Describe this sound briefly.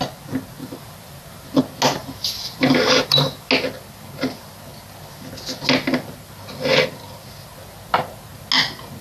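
A screwdriver and small metal spade terminals clicking and scraping against a plastic brush-holder plate as the terminals are worked on and off their tabs. The sound comes as scattered short clicks.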